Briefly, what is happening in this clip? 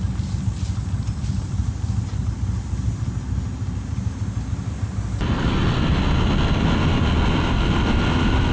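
Motorcycle engine running at low revs, a steady low rumble.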